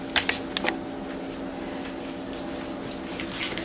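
Towel rubbing over a wet capuchin monkey's fur, a soft rustling, with a few sharp clicks between about half a second and a second in, over a steady low hum.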